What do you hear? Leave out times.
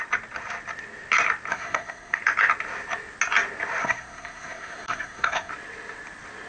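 Hand tool clicking and clinking against the alloy crankcase of a Triumph T120R Bonneville engine as the case screws are cracked loose and wound out. The clicks come in irregular runs.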